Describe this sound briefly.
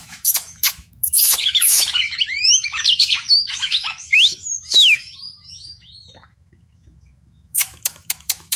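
A Paroaria cardinal singing: several bouts of fast, high, sliding notes with sharp clicks mixed in, separated by short pauses.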